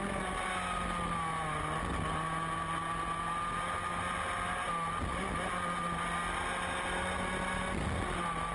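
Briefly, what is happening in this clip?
Onboard sound of a Rotax Mini Max kart's 125cc two-stroke engine at racing speed. Its pitch falls as it slows into each corner and climbs again on the exits, several times over, with a few short knocks along the way.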